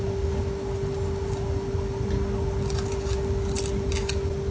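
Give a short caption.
Scissors cutting the cooking thread that ties a roast chicken.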